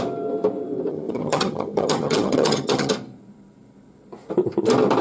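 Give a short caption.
1978 Bally Black Jack pinball machine in play: the ball striking bumpers and targets, flippers and coils clacking in quick sharp hits, with a few short steady tones from the game.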